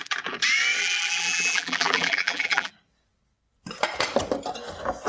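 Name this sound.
electric screwdriver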